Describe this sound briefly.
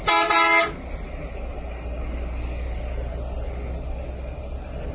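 Steady drone of a bus's engine and road noise heard from inside the cabin at highway speed.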